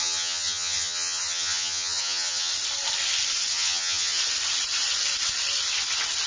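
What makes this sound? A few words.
frying fish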